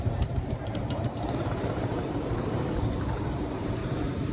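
A steady low rumble, with a few light clicks in the first second and a half.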